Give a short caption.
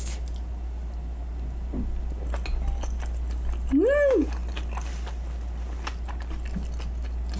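Close-miked chewing of a mouthful of rice with avocado and pollock roe (myeongran).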